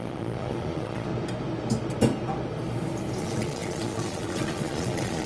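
Glass electric kettle at a rolling boil, water bubbling and rumbling steadily as a vinegar-and-water solution boils to lift off limescale. A couple of sharp clicks come about one and a half seconds in.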